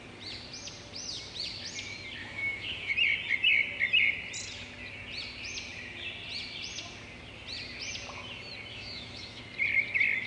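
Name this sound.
bird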